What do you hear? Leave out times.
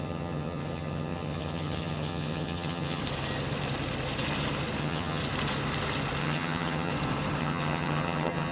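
Diesel engine of a MAN fire engine running as the truck drives slowly closer, its steady low engine note growing gradually louder, with a few light knocks and rattles now and then.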